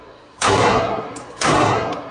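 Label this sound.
pistol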